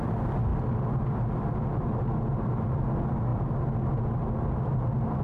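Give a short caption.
Steady engine hum and tyre noise inside the cabin of a car cruising on a highway.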